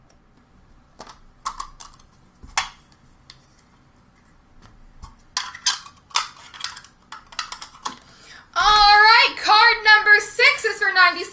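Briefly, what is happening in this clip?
Scattered light clicks and taps of trading cards and rigid plastic card holders being handled.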